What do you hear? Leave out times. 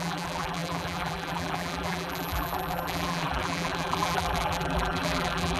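High Speed Train led by a Class 43 diesel power car approaching, its engine a steady drone that grows gradually louder as the train nears.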